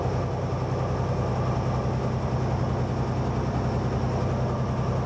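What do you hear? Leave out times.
Cab of the Árpád railbus at speed: its diesel engine runs with a steady low drone over the rumble of wheels on the track.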